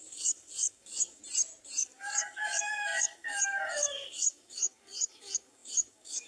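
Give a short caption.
Streak-eared bulbul nestlings begging at the nest.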